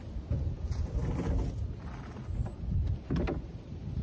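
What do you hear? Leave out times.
Knocks, thuds and rustling as a plastic leaf rake and a collapsible fabric leaf bag are pulled out of a wooden garden shed and its double doors are swung shut, with footsteps on gravel.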